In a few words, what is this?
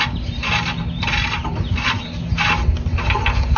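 oxygen sensor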